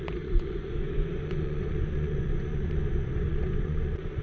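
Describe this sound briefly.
Heavy wrecker's engine running steadily with a constant hum while its hydraulic boom lifts a load, with a few sharp clicks.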